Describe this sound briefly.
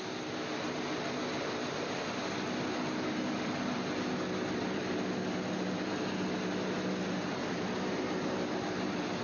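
Mar-Masz MS DNS-200-55 double-shaft multi-rip saw being switched on and running.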